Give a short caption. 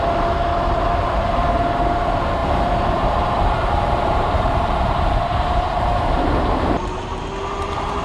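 Dualtron Thunder electric scooter on the move: wind on the microphone and road rumble.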